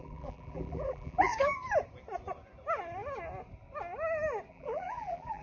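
A scared dog whining and whimpering in a string of high, wavering whines, with a louder yelp about one and a half seconds in and a long falling whine near the end: the sound of a frightened dog hesitating to step out of a boat.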